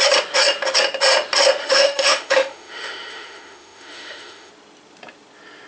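Telescope dew-shield screw cap being twisted back on by hand: its threads give short rasping strokes, about three a second, that stop about two and a half seconds in. Faint handling noise follows.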